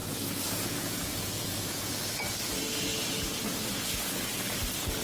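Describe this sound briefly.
Breaded pork cutlet rolls frying in hot oil in a pan: a steady sizzle.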